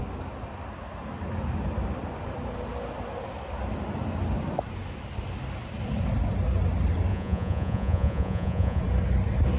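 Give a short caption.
Street traffic.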